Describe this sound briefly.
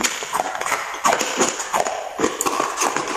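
Slate pencils being chewed close to the microphone: many sharp crunches in quick succession, continuing throughout.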